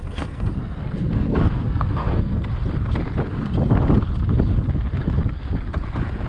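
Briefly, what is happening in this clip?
Mountain bike riding down a dirt trail: wind rushing over the camera microphone and tyres rolling over the dirt, with many short knocks and rattles from the bike over bumps.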